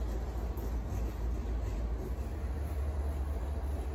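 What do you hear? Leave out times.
Diesel freight locomotives passing close by.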